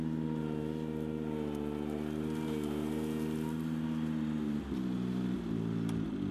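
Ventrac 4500 articulating tractor's engine running steadily as the tractor pushes through deep snow and cattails; about four and a half seconds in its note drops and wavers, as if under heavier load.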